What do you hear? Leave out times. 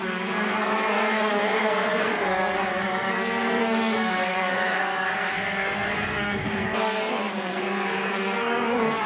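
Racing kart engines at full race pace, more than one at once, their high-pitched running rising and falling as the karts brake into corners and accelerate out and past.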